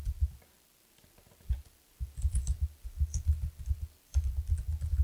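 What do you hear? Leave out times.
Computer keyboard typing in several short runs of rapid keystrokes. The strokes are heard mostly as dull low thuds, with a few sharper clicks.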